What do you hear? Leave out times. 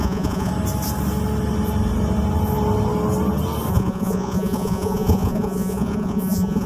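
XCMG 215C excavator's diesel engine running steadily under working load, heard from inside the cab. Tones from the machine rise and fall as the boom swings and the bucket dumps its load.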